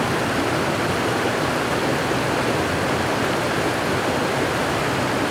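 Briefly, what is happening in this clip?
Water from a broken underground water main gushing up through the street surface and spreading over the flooded road, a steady rushing churn.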